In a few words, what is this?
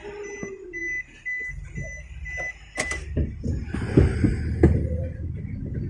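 car warning chime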